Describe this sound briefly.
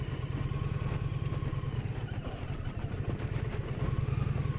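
Indian Challenger's liquid-cooled V-twin engine running at low speed as the heavy motorcycle is ridden slowly over soft, churned mud and onto a dirt track.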